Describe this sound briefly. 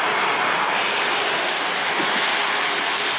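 Steady rushing outdoor noise of wind and road traffic, slowly fading.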